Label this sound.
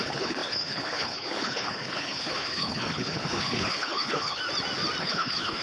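seabird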